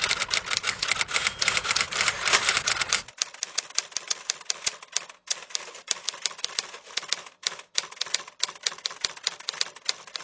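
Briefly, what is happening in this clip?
Rapid, uneven mechanical clicking like fast typing, continuous throughout.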